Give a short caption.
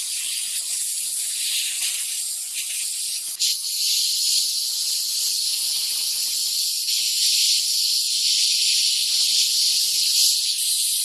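Hand-held sandblaster gun hissing steadily as it blasts abrasive onto small rusty metal toy-car parts, stripping the rust and paint.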